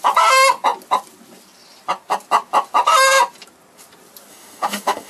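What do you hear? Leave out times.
Hen cackling.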